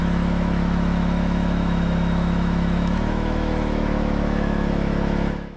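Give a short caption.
Erayak 4500PD inverter generator's engine running steadily, powering an electric heat gun as a test load.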